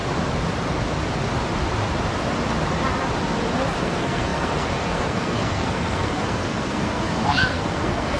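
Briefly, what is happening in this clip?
Steady rush of a rocky stream running through the ravine.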